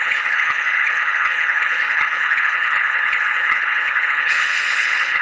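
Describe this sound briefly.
Steady, even hiss.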